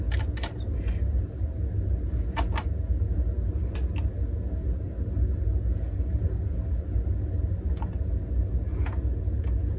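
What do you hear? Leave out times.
Scattered light plastic clicks and taps as a hooked needle lifts stitches off the plastic needles of a circular knitting machine during cast-off, with a couple of brief rustles, over a steady low hum.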